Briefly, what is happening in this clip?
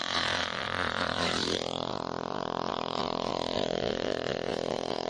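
A motor vehicle's engine running.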